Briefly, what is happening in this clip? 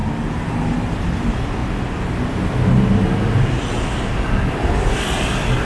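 Busy city road traffic: vehicle engines running and passing in a steady low rumble.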